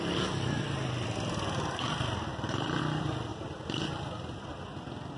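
A motor vehicle engine running nearby, a low rumble that swells about three seconds in, with two sharp clicks about two and four seconds in.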